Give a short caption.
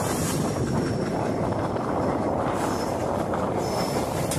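Passenger express train running, heard from on board: a steady noise of the wheels on the rails and the moving coaches.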